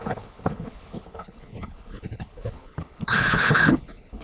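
Light knocks and taps of melamine-faced particleboard panels being handled, then a short, loud scraping rustle just after three seconds in.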